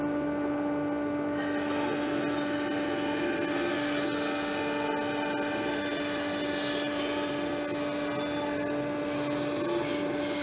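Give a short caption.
Atika BS 205-2 benchtop band saw's 250 W motor running with a steady hum.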